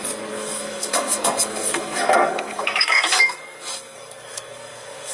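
Sharp metal clicks and knocks, then a clatter with a brief metallic ring about three seconds in, as a Versatile 260 tractor's splined PTO shaft is worked by hand in its rear housing.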